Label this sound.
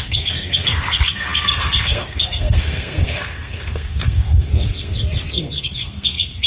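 bird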